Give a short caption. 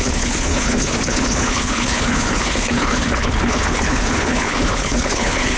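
2017 Kona Honzo hardtail mountain bike ridden hard on a dirt and gravel singletrack: steady wind rush buffeting a chest-mounted camera microphone, over the rolling crunch of the tyres and the rattle of the bike.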